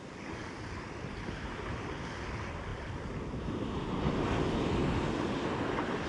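Ocean surf breaking and washing up the beach, swelling louder over the last few seconds as a wave runs in.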